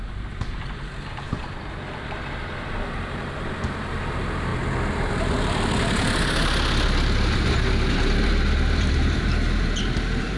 文林國中文隆分部, Tongluo Township - Small village
Outside the school, traffic sound, play basketball, Small village, Binaural recordings, Sony PCM D100+ Soundman OKM II